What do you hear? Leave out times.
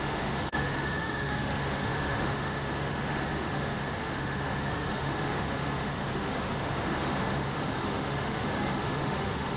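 Tour helicopter in flight, heard from inside the cabin: a steady engine and rotor rush with a constant high whine and a low hum.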